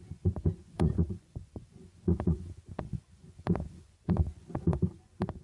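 Microphone noise: irregular low thumps with sharp clicks, one or two a second.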